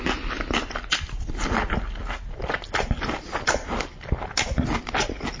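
Close-miked chewing of a mouthful of raw green bell pepper: irregular crisp, wet crunches and mouth clicks that cut off abruptly near the end.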